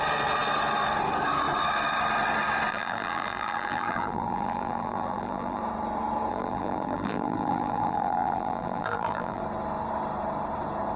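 Einhell TC-SB 200/1 benchtop bandsaw cutting thin plywood. The cut ends about four seconds in, and the saw keeps running with no load. A sharp knock comes about seven seconds in and a louder double knock near nine seconds.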